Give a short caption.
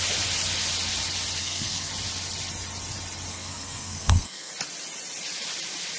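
Soy sauce sizzling as it hits a hot pan of sautéed onions, garlic and carrots, the sizzle fading gradually.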